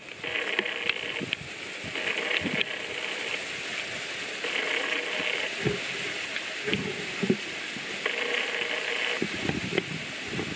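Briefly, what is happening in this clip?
Steady outdoor hiss of wind and rustling.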